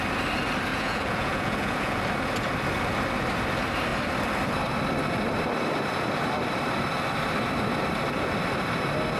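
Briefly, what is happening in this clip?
Fire engine's engine and pump running steadily, a constant drone with a thin, steady whine above it, with voices faint in the background.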